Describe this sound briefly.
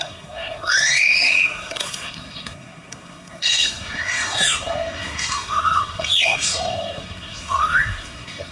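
Birds calling.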